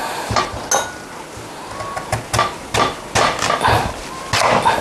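Kitchen knife and daikon radish slices knocking on a wooden cutting board as the radish is cut and peeled: about nine sharp, irregular knocks, the loudest near the end.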